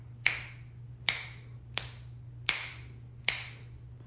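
A hand snapping its fingers six times in a steady row, about one snap every three-quarters of a second, each one short and sharp.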